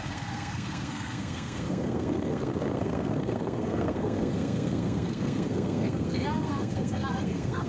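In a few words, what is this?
motorcycle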